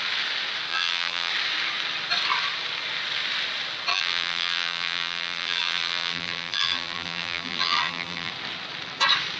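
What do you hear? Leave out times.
Food sizzling on a hot tawa while rice and vegetables are stirred together, with a metal spatula scraping and clanking against the pan.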